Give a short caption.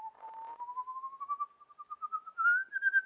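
A person whistling: a few short pure-tone glides that rise and fall.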